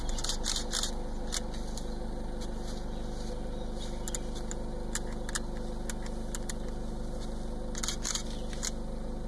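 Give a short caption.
Car engine idling steadily, with a sharp click now and then, some in quick pairs, from a DSLR camera shutter.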